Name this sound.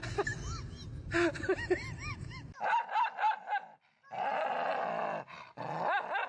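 dog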